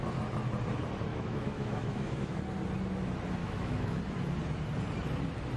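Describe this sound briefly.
Street traffic noise: motor vehicle engines running steadily on a city street.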